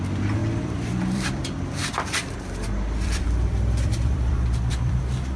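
A steady low engine-like hum, louder in the second half, with a few sharp metallic clicks from a breaker bar being worked on the wheel hub to pull a wheel stud in.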